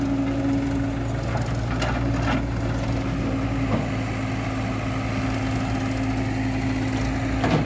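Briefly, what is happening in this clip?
Heavy diesel engine running at a steady idle.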